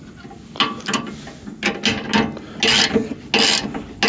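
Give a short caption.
Fine-toothed 90-tooth Kobalt ratchet wrench clicking as it is swung back and forth to tighten a bolt.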